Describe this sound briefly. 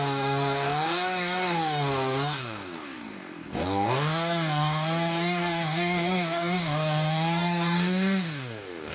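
Two-stroke chainsaw cutting into the buttress roots of an anjili (wild jack) tree. It runs at full throttle in four long bursts, each dropping back with a falling pitch to a quiet idle.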